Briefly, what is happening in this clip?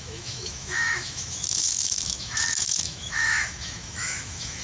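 Outdoor rural ambience with birds calling: repeated short calls and, later, high rapid chirping trills.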